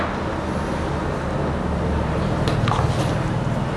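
A steady low background hum, with a couple of light clicks about three seconds in as a strap is worked onto a smartwatch case.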